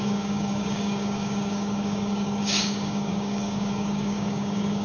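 A steady low hum, with a felt-tip marker writing on a whiteboard; one short scratchy stroke stands out about halfway through.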